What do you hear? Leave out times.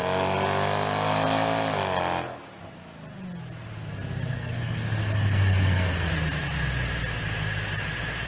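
2007 Jaguar XK's 4.2-litre V8 through a Magnaflow exhaust, running on a hub dyno.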